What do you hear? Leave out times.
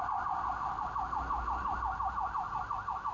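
Emergency vehicle siren sounding a rapid warbling yelp.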